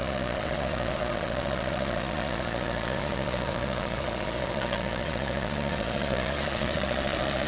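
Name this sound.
roller engine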